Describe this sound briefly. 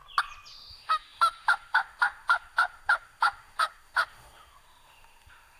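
Turkey call run by a hunter: a couple of sharp clucks.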